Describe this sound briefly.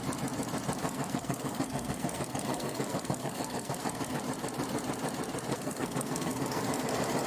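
Multi-needle commercial embroidery machine with a sequin attachment stitching at speed: a fast, even clatter of needle strokes.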